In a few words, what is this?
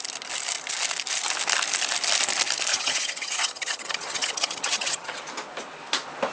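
foil wrapper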